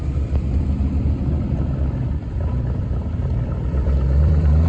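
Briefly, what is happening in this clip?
A procession of Ford Mustangs and Shelbys driving slowly past one after another, their engines running at low speed with some light revving.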